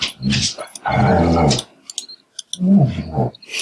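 Several sharp computer mouse clicks, with two short low vocal sounds, one about a second in and another near three seconds.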